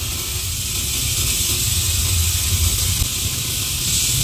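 Steady background hiss over a low, uneven rumble. Threading the rod in by hand makes no distinct sound of its own.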